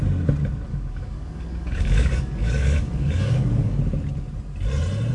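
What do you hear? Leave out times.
A vehicle's engine pulling slowly along a rough, muddy trail, its revs rising and falling several times.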